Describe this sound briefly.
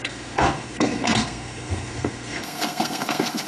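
Plastic slip nut on a kitchen sink strainer's tailpiece being loosened.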